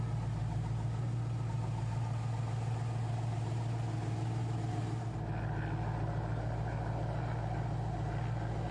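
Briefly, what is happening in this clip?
The Tumbler Batmobile's V8 engine running steadily, a loud, even engine note that holds its pitch throughout.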